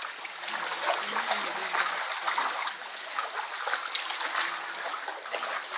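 Steady running and trickling water of a penguin pool, with faint voices in the background.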